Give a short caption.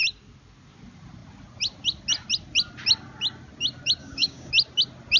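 Newly hatched chicken chick peeping loudly and insistently.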